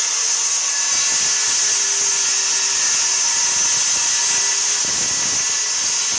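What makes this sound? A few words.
circular saw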